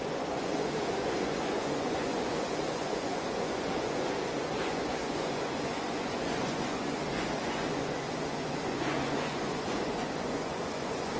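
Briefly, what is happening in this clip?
Indian Railways passenger coaches rolling past a platform as the train pulls out of the station: a steady rumble of wheels on rail, with a few faint clicks.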